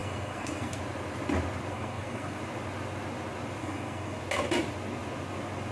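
A pan lid knocking against a frying pan, once softly about one and a half seconds in and then two sharp clanks close together near the end, over a steady low hum.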